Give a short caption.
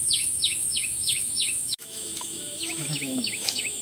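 A steady, high-pitched insect drone.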